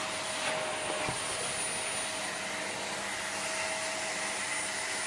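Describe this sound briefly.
Vacuum cleaner running steadily, with a high whine over its airflow noise.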